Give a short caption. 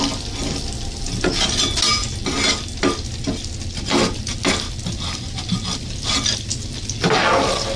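Dried anchovies sizzling in hot oil in a nonstick frying pan, with a metal spatula repeatedly scraping and clinking against the pan as the fried fish are stirred and scooped out.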